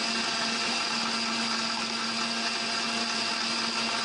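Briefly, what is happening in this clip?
Countertop blender running steadily, its glass jug full of pisco sour mix (pisco, syrup, lime juice and egg white) being blended with ice cubes.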